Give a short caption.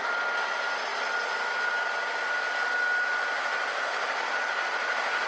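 Class 66 diesel-electric freight locomotive's two-stroke V12 diesel pulling away under power.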